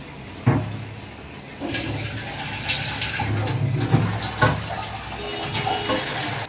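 Kitchen tap running into a stainless-steel sink, turned on about one and a half seconds in and shut off suddenly near the end. A sharp knock comes just under half a second in, and a few smaller knocks come while the water runs.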